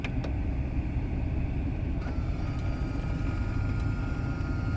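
Truck engine idling, heard inside the cab, with two small clicks as the car stereo's knob is pressed to reboot it. From about two seconds in, a faint thin whine comes from the head unit's motorized flip-out screen as it starts to slide out.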